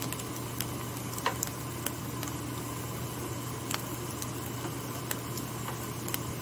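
Scrambled eggs sizzling in a non-stick frying pan: a steady hiss with scattered sharp pops and crackles, over a low steady hum.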